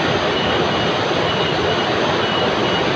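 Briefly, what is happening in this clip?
River rapids rushing steadily over rocks, with a cicada's high pulsing call running over the water noise.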